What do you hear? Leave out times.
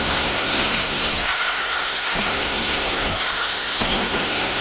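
Angle grinder with a thin cutting disc cutting through a square steel tube.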